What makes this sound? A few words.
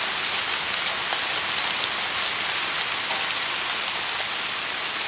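rain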